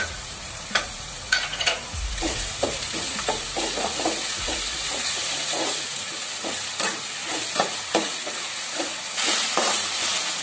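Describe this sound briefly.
Chopped onions and curry leaves frying in hot oil with a steady sizzle, while a perforated steel ladle stirs them, scraping and clicking against the pan again and again.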